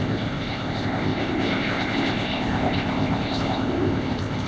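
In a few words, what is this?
excavator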